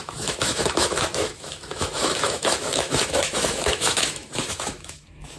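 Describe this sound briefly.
Scissors cutting through a kraft paper mailer envelope, with crackly snips and the crinkling of the paper as it is cut and handled.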